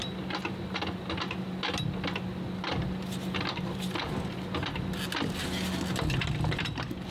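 A jack being pumped to raise a car's lower control arm: a run of irregular clicks and knocks, about two a second, over a steady low hum.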